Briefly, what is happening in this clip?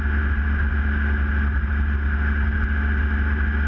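Triumph Tiger Explorer 1200's three-cylinder engine running steadily at an even cruising speed, mixed with wind and road noise.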